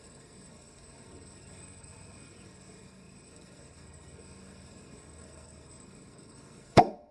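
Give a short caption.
Steady outdoor insect chorus, a constant high thin tone over a low steady hum.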